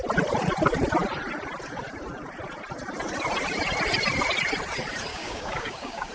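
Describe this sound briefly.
Wind and rain buffeting a handlebar-mounted action camera on a motorcycle riding through heavy rain, a loud, choppy noise.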